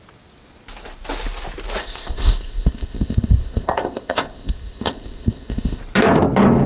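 Irregular knocks, thumps and clicks of a hand grease gun being worked at a combine harvester's grease nipple, with a louder scraping burst about six seconds in.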